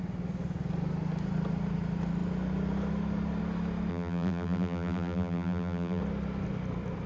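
Yamaha motorbike's engine running steadily while riding along a street, a continuous low drone with road noise, rising a little in pitch about one and a half seconds in.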